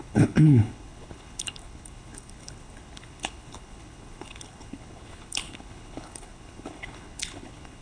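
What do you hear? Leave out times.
Close-miked eating sounds: a person chewing fried chicken.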